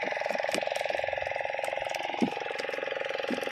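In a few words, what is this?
water splashing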